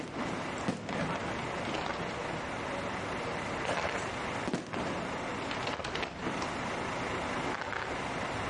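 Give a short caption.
Fireworks display: aerial shells bursting in many irregular sharp bangs, a dozen or more, over a steady background noise.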